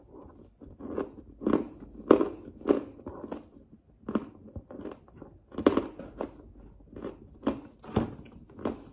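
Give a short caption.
Close-miked crunching and chewing of a lump of eating chalk: repeated crisp crunches from bites and chewing.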